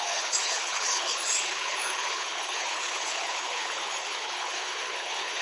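Steady street traffic noise, with motorcycle engines passing on a busy road.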